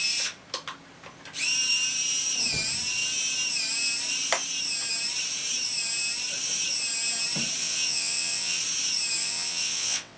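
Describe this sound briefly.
Electric servo of a jet car's release mechanism whining in two long stretches with a short break between them.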